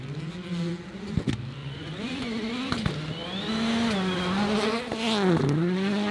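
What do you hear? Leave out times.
Rallycross race cars running hard on a dirt track, engines revving up and dropping back again and again as they shift gears and pass one after another. Sharp pops are heard now and then, along with some tyre noise.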